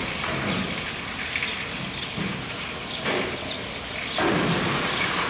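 Steady hiss and rumble of N&W 475, a steam locomotive standing in the engine house with steam up.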